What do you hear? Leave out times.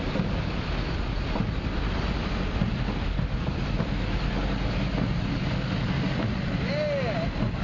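Wind buffeting the microphone in a steady low rumble, with a pickup truck rolling slowly past and faint voices.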